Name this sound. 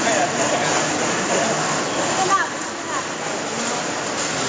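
factory machinery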